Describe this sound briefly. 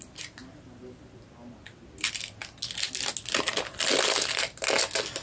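Foil Pokémon TCG booster pack wrapper being torn open by hand and crinkling in short bursts.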